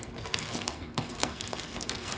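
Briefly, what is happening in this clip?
Burger wrapping being unwrapped by hand.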